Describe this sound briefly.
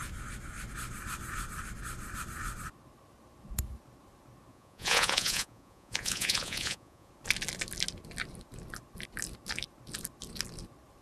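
Metal spatula scraping and mashing powder makeup in a metal tin.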